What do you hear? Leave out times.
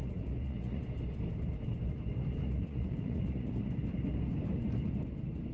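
Mugunghwa-ho passenger train running along the line, heard from inside the coach: a steady rumble of wheels on the track and the carriage in motion.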